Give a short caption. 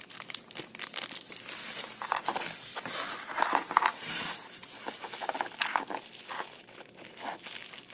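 Thin clear plastic packaging bags crinkling and tearing as they are unwrapped by hand, with irregular sharp crackles.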